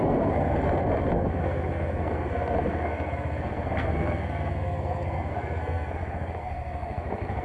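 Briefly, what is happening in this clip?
Suzuki GS500 motorcycle's air-cooled parallel-twin engine running.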